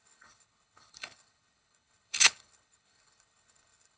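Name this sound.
velcro strap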